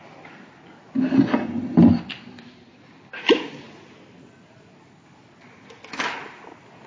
Soundscapes > Indoors
The UPF Library - Later at Night
A recording from sitting in a quiet part of the UPF library later at night.
Library, quietBarcelona, UPF